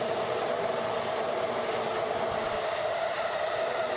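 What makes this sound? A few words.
train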